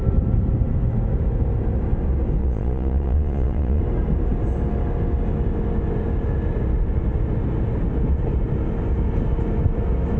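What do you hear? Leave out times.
A train running along the track.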